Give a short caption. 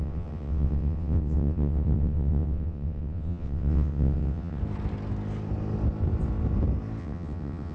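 Motorcycle engine running while riding at road speed, with wind buffeting the microphone.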